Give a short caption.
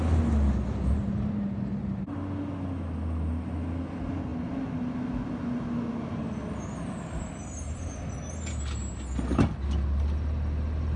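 Automated side-loader garbage truck at work: its engine revs up and settles as the hydraulic arm lifts a cart and empties it into the hopper.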